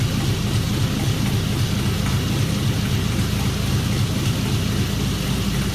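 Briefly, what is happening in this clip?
1948 Cadillac 346 cubic-inch flathead V8 idling steadily at closed throttle.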